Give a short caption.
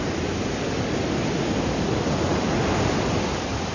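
Ocean surf.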